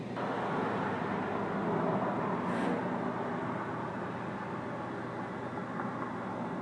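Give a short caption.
Refrigerated container units humming steadily.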